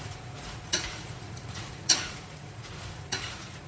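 Whole shrimp sizzling in a stainless steel frying pan as they are stir-fried with wooden chopsticks, the chopsticks knocking against the pan four times about a second apart.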